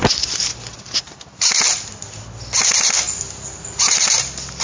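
Airsoft rifle firing four short bursts of rapid fire, each under a second long and about a second apart.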